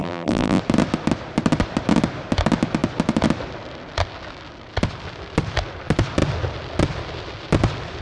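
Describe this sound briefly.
Fireworks display.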